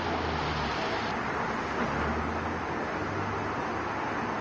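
Steady drone of a police helicopter's engine and rotors, a low hum that swells and eases slightly, with a hiss over it.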